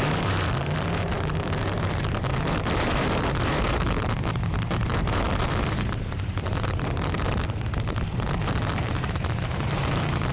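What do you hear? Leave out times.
Demolition derby cars' engines running and revving, rising and falling, with heavy wind buffeting the microphone over them.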